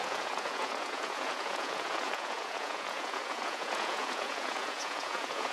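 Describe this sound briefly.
Steady, fairly loud rain falling on forest leaves, an even hiss with no pauses.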